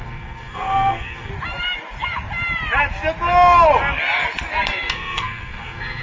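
Geese honking: a run of short, repeated calls, thickest around the middle, over a low rumble.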